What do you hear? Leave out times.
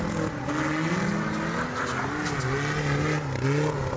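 Jeep Cherokee XJ engine revving hard off-road, its pitch repeatedly rising and falling with the throttle.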